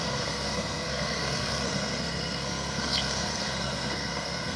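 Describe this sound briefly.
Small farm tractor's engine running steadily as it drives a rear rotary tiller through wet paddy mud, growing gradually quieter as it moves away. Two brief clicks sound late on.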